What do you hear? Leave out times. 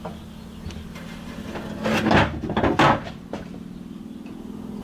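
Scattered sharp clicks and knocks of an RV gas stove being put back together and its control knobs pushed and turned.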